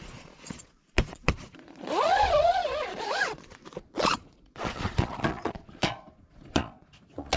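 Packing-up sounds: a zipper drawn in a wavering rasp for about a second and a half, about two seconds in, among scrapes, canvas rustling and several sharp thunks of gear being stowed.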